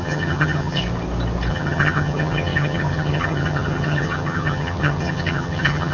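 Thin stream of hot water from a gooseneck kettle trickling faintly onto the coffee bed in a V60 pour-over dripper, keeping the water level up during the brew, over a low steady hum.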